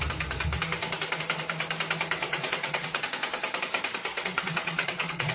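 Kottu roti being chopped on a flat iron griddle with metal blades: a rapid, steady metallic clatter of many strikes a second.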